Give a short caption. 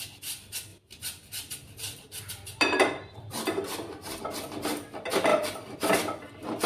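A peeled raw potato being grated on a flat handheld metal grater.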